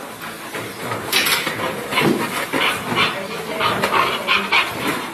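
A dog making a series of short sounds, one every half second to a second. The audio cuts out completely near the end.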